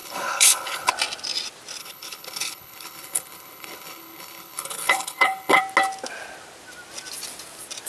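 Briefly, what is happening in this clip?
Steel brick trowel tapping and scraping on bricks and mortar: clusters of quick, ringing metallic taps, with rasping scrapes in between.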